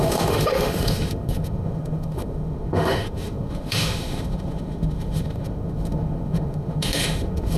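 Radish chunks tipped from a metal bowl into a stainless steel pot of broth, a short clatter and splash about half a second in. This is followed by a few brief knocks of metal utensils against the pot.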